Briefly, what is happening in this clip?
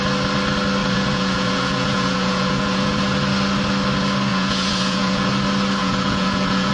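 Pressure washer's petrol engine running steadily at constant speed.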